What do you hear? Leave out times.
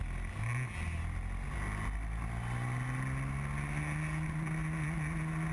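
Racing kart engine heard from on board at race pace.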